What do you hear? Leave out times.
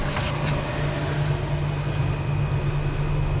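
A steady low hum.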